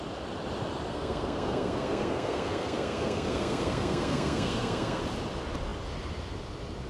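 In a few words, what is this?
surf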